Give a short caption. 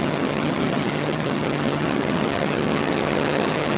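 Ocean surf washing steadily onto the shore, an unbroken rushing noise that swells slightly a couple of times.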